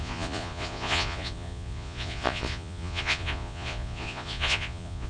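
Irregular crackling, rustling and clicking as a netting-covered fish trap with a wire frame is lifted and handled among pond plants, with a sharper click about halfway through.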